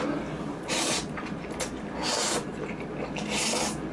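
A man slurping instant noodles, four short loud slurps about a second apart.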